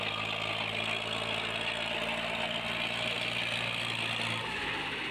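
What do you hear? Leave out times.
Farmtrac 6055 and Eicher 485 diesel tractor engines running hard under load as the two tractors pull against each other, with a steady engine note.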